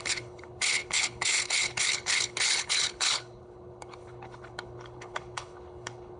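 Ridged thumbwheel of a 3D-printed plastic adjustable stock being rolled by finger, giving a rapid run of rasping clicks at about five a second as it turns the internal gears that drive the threaded rods and pull the stock back in. The rasping pauses briefly about half a second in, resumes, and stops near three and a half seconds in, leaving only faint scattered handling clicks.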